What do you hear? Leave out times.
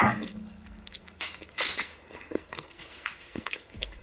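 Close-miked eating of oxtail pepper soup: wet chewing, lip smacking and sucking on oxtail meat and bone, with many sharp clicks and crunches.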